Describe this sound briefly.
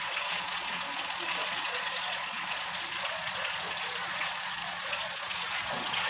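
Banana slices deep-frying in very hot oil in an aluminium pot.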